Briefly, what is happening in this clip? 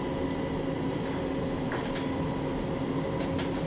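Istanbul T1 tram heard from inside the car while running: steady rolling noise under a constant motor whine, with scattered short clicks.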